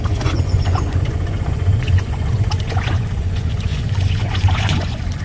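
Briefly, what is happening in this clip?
A hooked fish splashing and thrashing at the surface of a pond as it is played on a fishing rod, in short irregular splashes.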